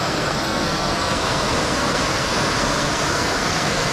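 Creek water rushing steadily over riffles, an even, unbroken wash of noise.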